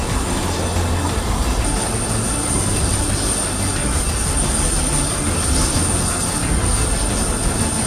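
Jet turbine noise from a parked C-5 Galaxy transport aircraft running on the ramp: a loud, steady low rumble, joined about one and a half seconds in by a high, steady whine.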